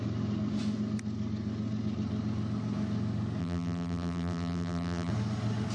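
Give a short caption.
Two CN diesel freight locomotives running as they approach and come alongside, a steady low engine drone.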